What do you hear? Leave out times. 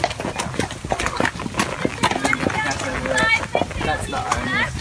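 Horses' hooves on a dirt track, an irregular clip-clop of several horses at a walk.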